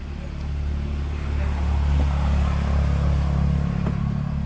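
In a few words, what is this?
vehicle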